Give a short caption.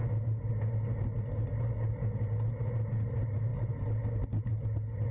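Loud steady low rumble of wind and road vibration picked up by a handlebar-mounted action camera on a moving bicycle.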